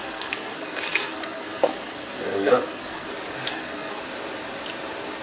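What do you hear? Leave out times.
Wort dripping and splashing faintly as a cup is dipped into and lifted from a plastic fermenting bucket, with a few small clicks.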